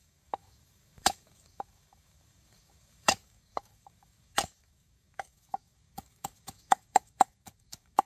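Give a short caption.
Kitchen knife cutting red chillies on a wooden board.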